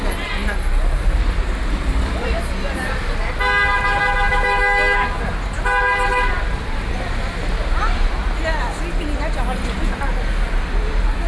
Lishui Road, Shanghai - walking in the Street
walking in the Street, Shopping street sounds, The crowd, Bicycle brake sound, Traffic Sound, Binaural recording, Zoom H6+ Soundman OKM II
Shanghai, China, 25 November